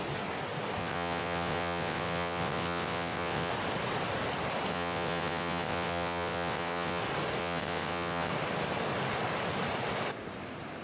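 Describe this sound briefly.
Steady rush of flowing river water.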